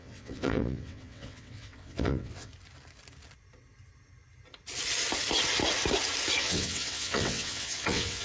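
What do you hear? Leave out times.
Shredded cabbage batter being stirred in a wooden bowl: a long run of quick clicks and scrapes of the utensil against the bowl, with short pauses.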